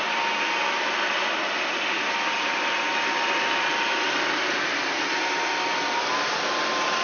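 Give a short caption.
Dreametech H12 Pro cordless wet-dry vacuum running as it sucks up a spill of oatmeal and oat milk: a steady whirring with a high motor whine.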